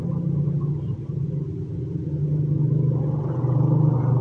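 Steady low rumble, growing a little louder near the end.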